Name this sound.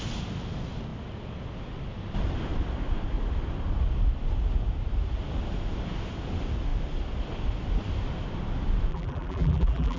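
ocean waves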